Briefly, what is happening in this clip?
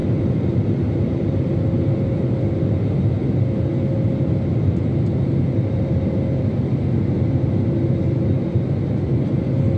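Steady cabin roar of a jet airliner in flight: a low rumble of engine and airflow noise with a faint steady hum from the turbofan engines.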